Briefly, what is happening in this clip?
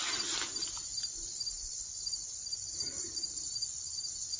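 Steady high-pitched chorus of field insects such as crickets, with a faint evenly repeating chirp beneath it. A few soft rustles come and go over it.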